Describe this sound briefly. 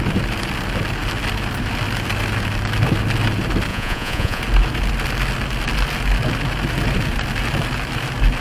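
Steady rain hitting a car's windshield, heard from inside the moving car over a low rumble of the engine and tyres on the wet road.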